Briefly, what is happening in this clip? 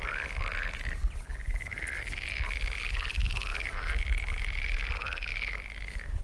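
A chorus of animal calls, many overlapping, each rising and falling in pitch, over a low rumble.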